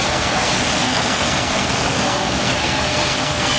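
Airbus A350-900's Rolls-Royce Trent XWB turbofan engines running loud and steady as the airliner rolls along a wet runway, a continuous jet noise with a faint whine over it.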